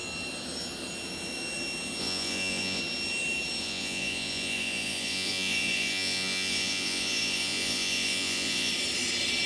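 SawStop Industrial Series cabinet saw and shop dust collector running steadily with a high whine. The spinning blade is being raised up through a linen micarta zero-clearance throat plate, cutting its slot, and the hiss grows louder from about halfway through as the blade comes through the plate.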